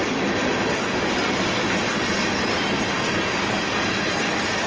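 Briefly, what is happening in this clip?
A freight train's cars, covered hoppers and tank cars, rolling past: a steady, unbroken noise of steel wheels running on the rails.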